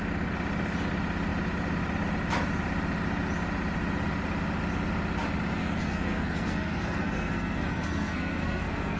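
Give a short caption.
Engine idling steadily, an even low hum that does not change in pitch or level, with a few faint clicks.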